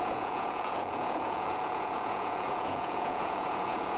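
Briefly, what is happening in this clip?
Backhoe's diesel engine running steadily, with a steady whine over its noise.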